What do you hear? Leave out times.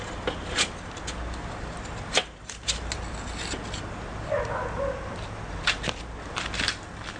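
Metal spatulas scraping and clicking against the metal cooking grate of a Weber charcoal kettle grill as two meatloaves are turned, over a steady low hum. The sound is broken by several sudden short drop-outs.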